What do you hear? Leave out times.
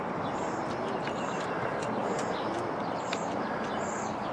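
Small birds chirping, many short high chirps over a steady background hiss, with a few sharp clicks in between.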